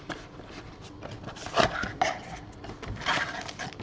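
A cardboard trading-card blaster box being opened and its stack of foil-wrapped card packs pulled out: scattered rustles, scrapes and light taps of cardboard and wrappers. The biggest come about two seconds in and again just past three.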